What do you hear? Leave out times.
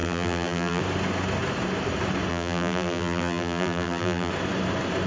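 Kubota DC-70 rice combine harvester running steadily under its diesel engine, an even, unbroken engine drone.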